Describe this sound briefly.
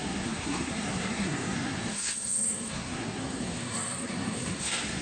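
Freight train of tank wagons hauled by two EF64 electric locomotives passing along a station platform.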